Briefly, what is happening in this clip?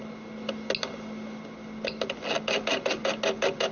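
Rotary encoder knob on a 3D printer's LCD controller clicking through its detents: a few separate clicks.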